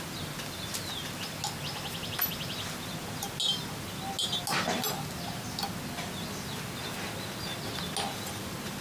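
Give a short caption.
Scattered small metal clicks and taps as the cast-iron cone pulley on a lathe countershaft bracket is handled.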